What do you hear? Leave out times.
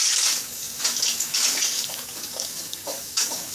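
A bullmastiff chewing and mouthing at something held between its front paws: irregular smacking and clicking sounds.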